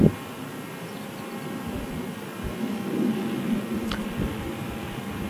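Low, uneven wind rumble on the microphone, with a faint click about three and a half seconds in.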